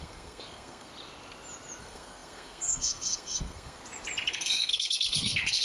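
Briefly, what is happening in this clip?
Blue tits at a nest box calling: short, high chirps scattered throughout.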